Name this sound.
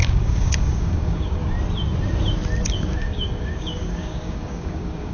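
bird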